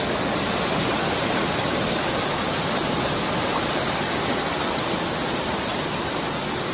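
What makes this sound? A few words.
waterfall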